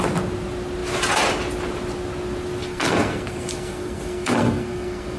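Papers and a booklet handled at a desk: four short rustling and knocking sounds, spread about a second apart, as the booklet is laid down and a folder of papers is picked up, over a steady hum.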